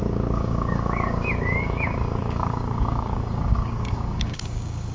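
Helicopter flying overhead at a distance: a steady low hum that slowly fades. A small bird chirps a few quick notes about a second in and again near the end.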